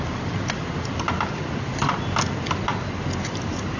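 Small plastic clicks and taps as the black plastic housing and motor of a hot air blower are handled and worked apart, a scattering of light knocks mostly between one and three seconds in, over a low steady hum.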